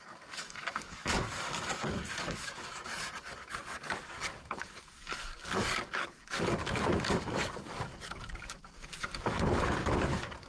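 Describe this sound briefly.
Bamboo poles knocking and scraping as a binding is twisted tight around them to lash a raft: irregular scrapes and clicks.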